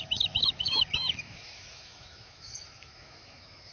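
A bird singing a quick run of chirps, about five a second, that stops about one and a half seconds in, followed by a single short high call about three seconds in.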